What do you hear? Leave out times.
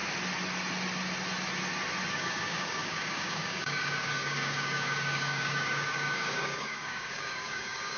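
Horizontal band sawmill running and its blade cutting lengthwise through a large log.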